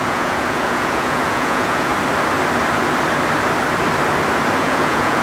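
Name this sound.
metro train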